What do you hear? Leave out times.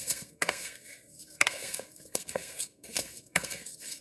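Metal tongs tossing oiled, seasoned sweet potato fries in a bowl.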